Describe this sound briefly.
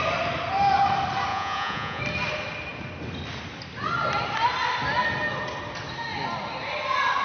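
A basketball dribbled on a hardwood gym court during play, echoing in a large hall, with voices calling out all through.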